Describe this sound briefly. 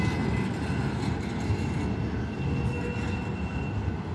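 Long BNSF double-stack intermodal freight train rolling slowly past: a steady low rumble of steel wheels on rail.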